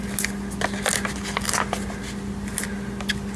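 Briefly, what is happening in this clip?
Small foam adhesive dots being peeled off their paper backing sheet and pressed onto cardstock: scattered light clicks, ticks and paper crinkles at irregular intervals, over a faint steady hum.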